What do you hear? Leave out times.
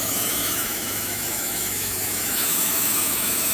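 Brazing torch flame hissing steadily as it heats a copper pipe joint.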